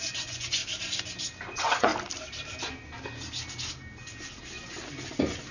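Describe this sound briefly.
Quick, repeated rubbing and scraping strokes against a metal sewing machine body casting worked by hand.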